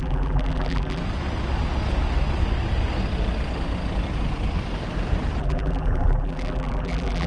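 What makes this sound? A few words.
traffic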